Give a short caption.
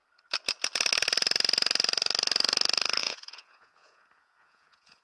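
Paintball marker firing: a few quick shots.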